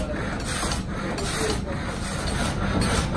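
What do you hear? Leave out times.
Water-powered up-and-down sawmill running: the reciprocating saw and its drive gearing knock and rasp in a quick, even rhythm.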